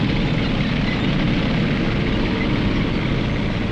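Tanks driving cross-country, a steady low rumble of engines and running gear.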